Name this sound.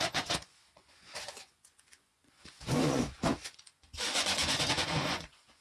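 cordless drill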